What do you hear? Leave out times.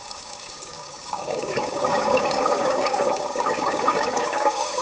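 Scuba diver breathing through a regulator, heard underwater.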